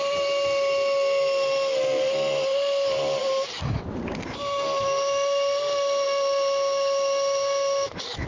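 Makita cordless drill motor running at a steady high-pitched whine, cutting out briefly about three and a half seconds in and again near the end, with a short burst of rattling noise at each break before it runs again.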